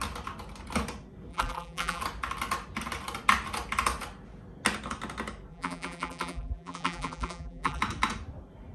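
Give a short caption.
Typing on a Melgeek Mojo 60 mechanical keyboard with Gateron brown switches.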